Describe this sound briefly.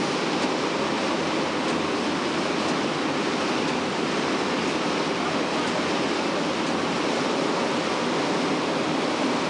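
Steady machinery noise from a cereal-bar production line: a dense, even hiss with a faint underlying hum.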